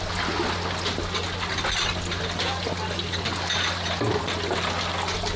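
A kitchen knife knocking a few times on a cutting board as seafood is sliced and scraped off, over steady trickling water and faint background voices.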